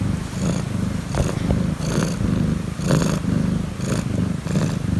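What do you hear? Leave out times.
Siamese cat purring steadily and close up as it is scratched on the neck, with a few light rustles now and then.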